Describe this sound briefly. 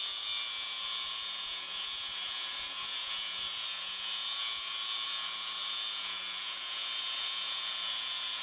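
Milwaukee cordless angle grinder cutting through a 12 mm Kryptonite New York hardened steel security chain: a steady, loud grinding whine whose pitch sags under load.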